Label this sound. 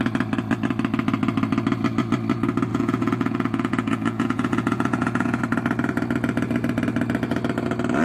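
snowmobile engine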